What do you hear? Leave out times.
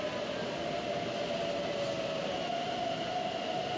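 Madrid Metro 9400-series electric train moving along the station platform: a steady rumble of wheels on rail with a held whine over it.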